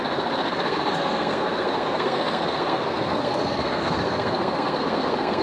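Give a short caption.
English Electric Class 20 diesel locomotive, with its eight-cylinder 8SVT engine, hauling coaches on its approach: a steady running noise that grows louder.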